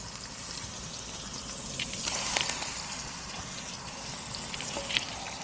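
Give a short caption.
Marinated grey mullet shallow-frying in hot oil with curry leaves in a wide pan: a steady sizzle with crackling spatter and a few sharper pops.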